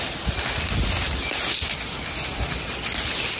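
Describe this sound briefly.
Leafy plant stems being handled and picked.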